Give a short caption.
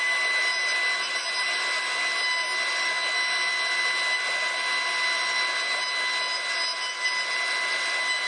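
CNC router spindle running with a steady high whine while a 1/2-inch ball-nose bit rough-cuts a Douglas fir blank turning on a rotary axis, the cutting noise of the wood under the whine.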